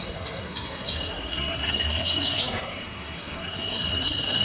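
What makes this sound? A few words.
insect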